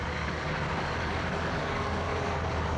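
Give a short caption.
Kubota M5-091 tractor's four-cylinder diesel engine running under load while it pushes snow, fading as the tractor moves away and growing louder again as it comes back.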